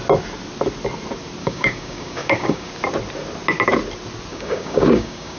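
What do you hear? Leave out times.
Close-up eating sounds: chewing with small clicks as rice and chicken are eaten by hand from a plate.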